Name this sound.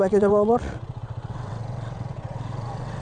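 motorcycle engine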